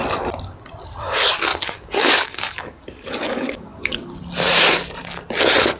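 Close-miked eating sounds: several crunchy bites and chewing of fried rice vermicelli with bean sprouts, the loudest bite about two seconds in.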